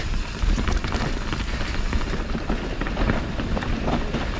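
Mountain bike riding fast down a forest trail: tyres rolling over dirt and roots, with frequent rattles and knocks from the bike over the bumps and a steady low rumble of wind on the camera microphone.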